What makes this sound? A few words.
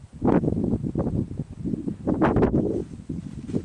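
wind noise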